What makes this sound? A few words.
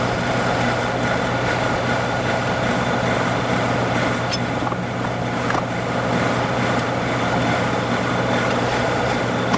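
drill press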